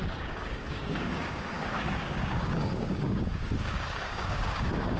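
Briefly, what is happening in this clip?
Wind rushing over the microphone of a skier's action camera during a downhill run, mixed with skis hissing and scraping over groomed snow.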